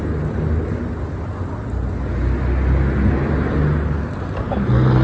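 Motor vehicle engine running with a low, steady rumble, growing louder about four and a half seconds in.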